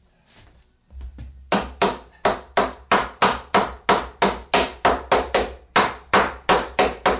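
Claw hammer striking a timber stair stringer, knocking it into place. A rapid, even run of sharp blows, about three a second, starts a little under two seconds in, with a couple of brief pauses.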